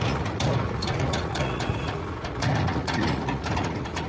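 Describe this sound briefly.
Sonalika RX 50 DI tractor's diesel engine running while it pulls an empty steel tipping trailer over rough ground, with irregular metallic clanks and rattles from the trailer body.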